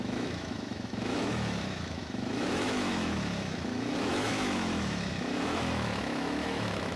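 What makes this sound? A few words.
motorcycle engine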